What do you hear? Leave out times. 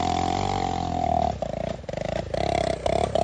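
Motorcycle engine of a shopping-cart go-kart being driven around, its revs rising and falling again and again, with several stretches held at higher revs.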